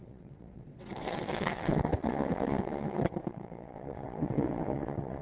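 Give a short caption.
Nearby thunder.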